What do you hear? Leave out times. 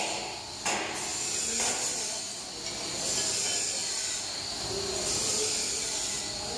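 LF02 vibratory feeder running at its 30% controller setting: a steady hiss of grain rattling on the vibrating steel tray, with a steady high hum.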